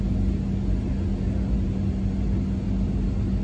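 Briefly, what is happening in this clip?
Airliner cabin noise in flight: a constant low rumble of engines and rushing air with a steady hum.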